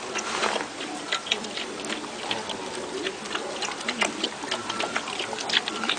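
Two dogs moving about on gritty ground, making light, irregular clicks and ticks that come thickest near the end.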